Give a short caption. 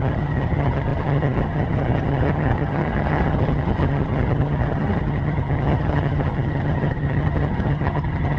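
Caterham R500 engine pulling hard at speed, its revs climbing and dropping again several times as it shifts gear, over a loud, steady rush of wind and road noise.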